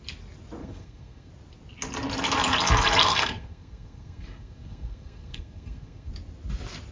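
Hydraulic oil draining from a cylinder in a thin trickle, with faint drips and clicks. About one and a half seconds in comes a louder rushing burst that lasts about a second and a half.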